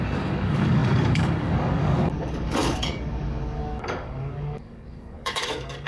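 Rustling, then a few light clicks and knocks as small household items are handled and set down.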